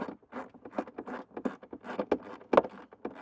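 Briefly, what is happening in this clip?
Hands working the plastic airbox and fittings of a cold air intake: irregular clicks, rattles and scrapes.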